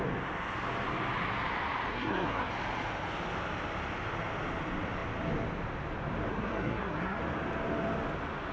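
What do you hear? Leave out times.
Airbus A320 jet airliner on approach.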